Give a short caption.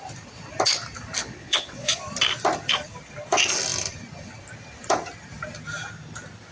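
Cats' paws and claws tapping and clicking against a glass sliding patio door and its metal track.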